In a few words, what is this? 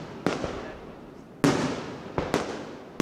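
fireworks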